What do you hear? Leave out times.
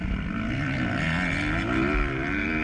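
Motocross bike engine revving hard and dropping back again and again as it is ridden around a dirt track, heard from the bike itself with wind noise on the microphone.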